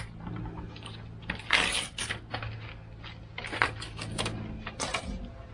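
Crinkling and clicking as the plastic base of a Poynting MIMO 2-in-1 rooftop antenna is handled and the paper backing liner is peeled off its adhesive pad. The sound comes in short irregular bursts, with the loudest crinkle about two seconds in, over a low steady hum.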